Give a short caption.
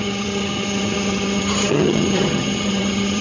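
Steady electric hum of a sheet-metal shear running, with a few short, sharp metallic knocks as a stainless steel sheet is moved under its row of hold-down clamps.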